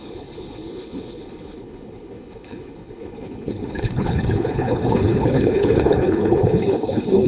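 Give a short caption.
Diver's scuba exhaust bubbles heard through an underwater camera housing.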